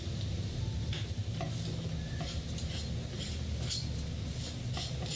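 Scattered light clicks and scrapes of a gimbal's dual-handle grip being screwed together by hand, over a steady low hum.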